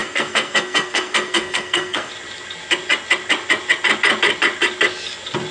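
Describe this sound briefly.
A milling machine's boring head is taking an interrupted cut in a cast-iron bearing block bore.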